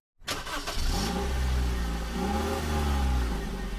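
Car engine revving with a deep rumble, its pitch climbing and falling back, starting abruptly after a brief gap.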